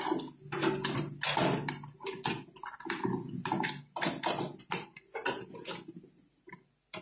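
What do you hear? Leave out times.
Irregular clicks, taps and scrapes of a universal CPU cooler being seated on an AMD motherboard socket bracket and its retention clips latched by hand.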